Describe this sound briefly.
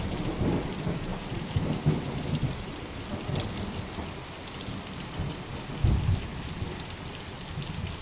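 Heavy rain pelting corrugated metal roofing and sheeting, with water streaming off a roof edge, as a steady hiss.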